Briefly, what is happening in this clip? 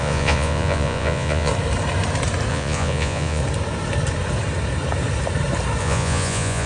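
Toyota 4Runner's 4.0-litre V6 running at low revs as it crawls slowly over a brushy off-road trail, a steady low rumble. Scattered sharp snaps and crackles sound over it.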